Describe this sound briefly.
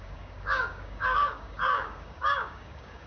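Crow cawing during a fight between two crows.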